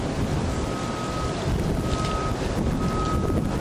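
Wind buffeting the camera microphone, a loud, uneven low rumble. A faint high beep sounds three times, about a second apart.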